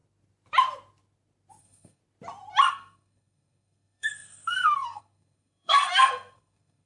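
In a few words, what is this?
puppy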